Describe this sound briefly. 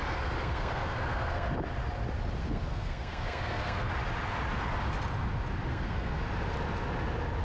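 Steady rumble of wind on the microphone of a moving bicycle, mixed with city street traffic noise, with a few faint clicks along the way.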